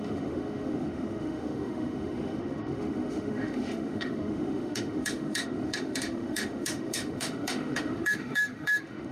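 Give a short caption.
Hand hammer striking a red-hot steel bar on an anvil.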